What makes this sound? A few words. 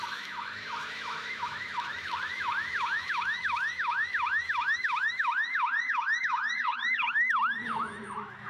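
fire truck siren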